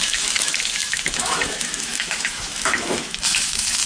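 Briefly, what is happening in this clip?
Breadcrumb-coated Spanish mackerel nuggets sizzling and crackling in shallow hot oil in a frying pan, with a few sharper pops and clicks standing out through it.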